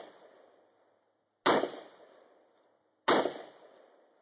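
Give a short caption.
An I.O. AK-47 rifle in 7.62×39mm firing. It fires a single shot.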